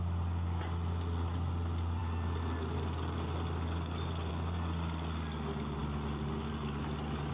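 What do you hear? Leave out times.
Bobcat 430 mini excavator's 41.8 HP Kubota diesel engine running steadily with a deep drone while the machine tracks and swings, its hydraulics working.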